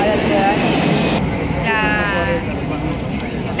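Outdoor crowd ambience: background chatter of many voices over a steady noise, whose hiss drops away abruptly about one and a half seconds in. About two seconds in, a short wavering, pitched voice-like call stands out.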